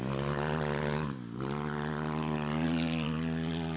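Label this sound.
race vehicle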